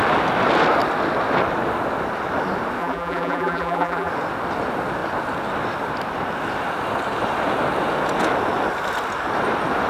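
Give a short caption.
Wind rushing over the microphone of a camera riding on a moving bicycle, a steady, uneven rush with road noise underneath.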